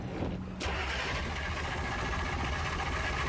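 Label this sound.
car engine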